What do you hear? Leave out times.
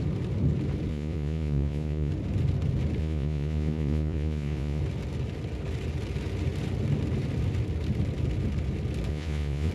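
Steady in-cabin noise of a car driving on a wet road: a low engine and tyre rumble with the hiss of tyres on wet tarmac and rain.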